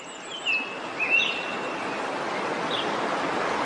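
Birds chirping now and then over a steady rushing noise of falling water from a waterfall.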